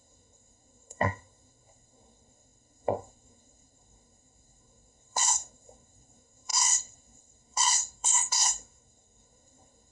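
A squeaky toy squeezed five times, giving short, high squeaks, the last three in quick succession. Two knocks come before them.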